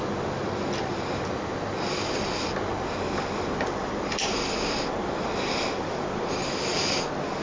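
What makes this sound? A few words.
breathing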